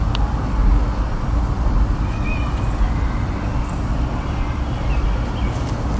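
Steady low outdoor background rumble, with a few faint ticks and faint short high chirps.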